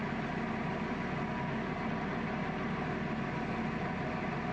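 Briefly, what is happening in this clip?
Tugboat's diesel engine running steadily under load while towing, a loud, unchanging drone with steady tones.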